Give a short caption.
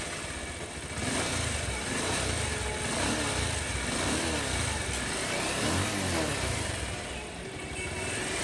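Bajaj Pulsar 220F's single-cylinder engine running and being revved up and down several times. It has the abnormal 'crack sound' that the mechanic blames on a worn balancer weight, to be cured by fitting a new balancer and resetting the balancer gear timing.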